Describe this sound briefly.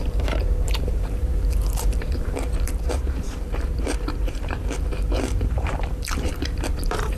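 Close-miked eating sounds: irregular wet mouth clicks and chewing as mansaf rice with yogurt sauce is eaten by hand, mixed with the fingers squeezing rice and gathering it off a plastic tray. A faint steady hum lies underneath.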